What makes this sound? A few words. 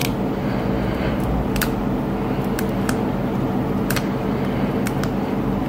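coin capsule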